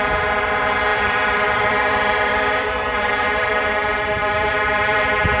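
Air horns of many tow trucks sounding together in one long, steady, held chord of several pitches.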